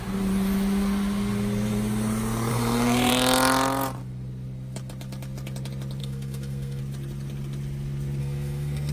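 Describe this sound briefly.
Car engine heard from inside the cabin on a full-throttle highway pull.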